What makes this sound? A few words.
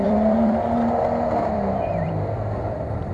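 SUV engine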